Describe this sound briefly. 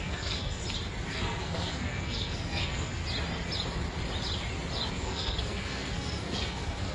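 Woodland birds chirping again and again.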